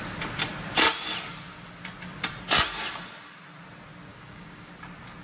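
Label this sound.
impact wrench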